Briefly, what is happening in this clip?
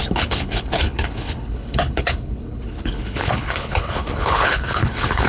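A plastic mailer bag being handled and opened: crinkling and rustling.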